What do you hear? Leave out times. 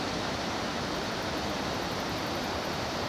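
Steady rushing of white water spilling over a low dam on the river, an even noise that does not change.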